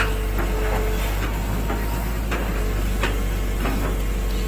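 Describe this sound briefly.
Hitachi 120 hydraulic excavator's diesel engine running steadily, with scattered clicks and knocks as the bucket works through mud and water in a silted drainage ditch. A faint whine comes and goes.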